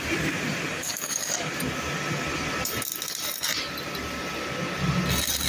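Stick (arc) welder crackling as the electrode burns along the corner joint of thin-walled 3x3 cm square hollow steel tube, run at a low current of about 25 to 30 amps.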